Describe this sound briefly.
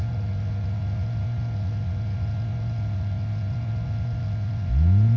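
Helicopter's steady engine and rotor hum during a hover.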